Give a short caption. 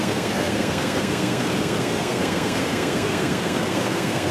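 Warta river spilling over a low ledge into rapids: a steady, loud rush of churning white water.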